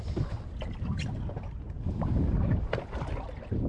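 Water slapping against the hull of a small boat at sea, with wind rumbling on the microphone, swelling about halfway through. Scattered sharp clicks and knocks throughout.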